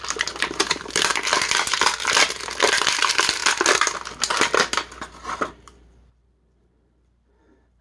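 Thin clear plastic bag around an action figure crinkling and tearing as it is pulled open: a dense crackle that stops about five and a half seconds in.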